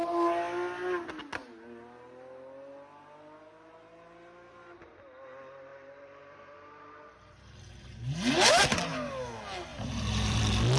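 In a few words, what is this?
car engine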